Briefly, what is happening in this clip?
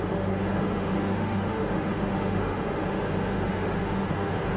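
Steady low drone of heavy diesel machinery on a river work boat.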